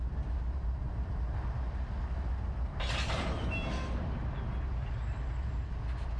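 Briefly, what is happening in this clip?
Diesel-electric freight locomotives running, a steady low engine drone growing slightly louder as they roll slowly up to couple to the cars.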